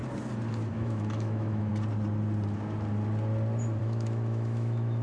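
Hyundai Genesis Coupe 2.0's turbocharged four-cylinder engine running under load with a steady droning note, the car being driven hard on a winding road.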